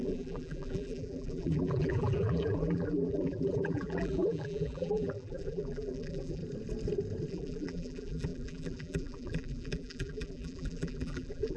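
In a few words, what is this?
diver bubbles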